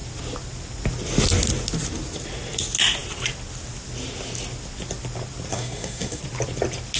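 Plastic water bottle being opened and drunk from: a brief rustle of handling, then one sharp crack about two and a half seconds in as the cap is twisted open, followed by faint small sounds of drinking.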